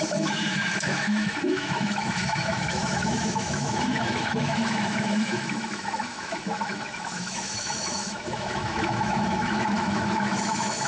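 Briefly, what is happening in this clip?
Scuba breathing heard underwater.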